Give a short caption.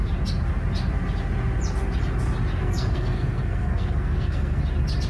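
Scattered short, high-pitched animal chirps, some sweeping downward in pitch, over a steady low rumble.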